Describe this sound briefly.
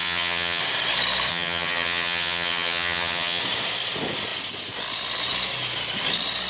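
Universal 650 tractor's four-cylinder diesel engine running under load while dragging logs, its pitch wavering with the throttle.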